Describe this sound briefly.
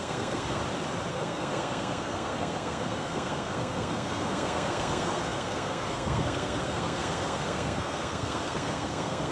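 Ocean surf washing in and breaking against the rocks of a rocky shore: a steady rush of water with occasional heavier surges. Wind buffets the microphone.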